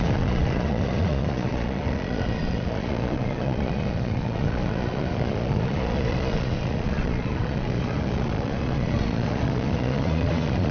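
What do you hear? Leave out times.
Double-stack intermodal container well cars of a freight train rolling past: a steady loud rumble and rattle of steel wheels on rail, with faint high metallic wheel squeals now and then.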